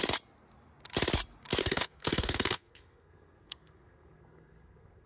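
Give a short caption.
DPMS Panther Arms AR-15 replica BB air gun, a CO2 blowback rifle, firing full auto in six short bursts of rapid shots.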